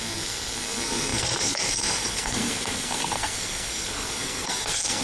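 A small cardboard box being picked up and turned over in the hands: scattered light taps, clicks and rustles of the cardboard, the sharpest cluster near the end.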